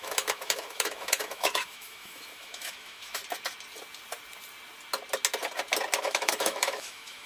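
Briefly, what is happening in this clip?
Ratchet wrench clicking fast as a nut is turned inside a car tailgate's sheet-metal panel.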